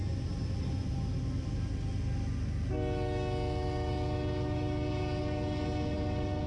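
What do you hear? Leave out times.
Diesel freight locomotive's multi-chime air horn sounding the grade-crossing signal (long, long, short, long) as the train approaches, over a steady low rumble of engines and wheels on rail.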